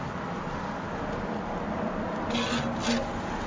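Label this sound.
spatula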